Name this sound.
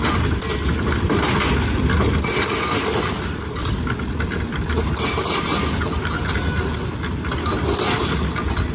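construction site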